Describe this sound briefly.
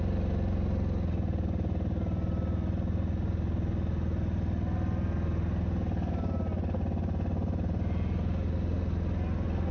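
Side-by-side utility vehicle's engine running steadily at low speed, heard from on board.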